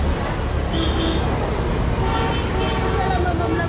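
Busy open-air market: background voices of vendors and shoppers over a low, constant traffic rumble, with a short steady tone about a second in.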